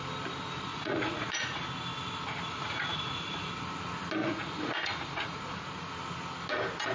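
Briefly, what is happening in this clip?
Metal clanks and clinks from hand-bending square iron bar on a steel bench jig.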